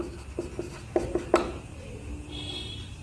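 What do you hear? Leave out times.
Whiteboard marker writing on a whiteboard.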